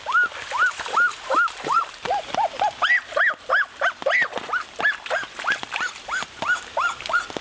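An animal calling over and over in short, high, arched yelps, about three a second.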